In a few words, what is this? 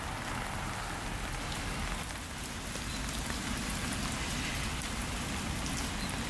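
rain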